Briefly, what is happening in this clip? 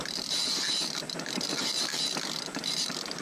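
Ultralight spinning reel being cranked as a hooked fish is reeled in.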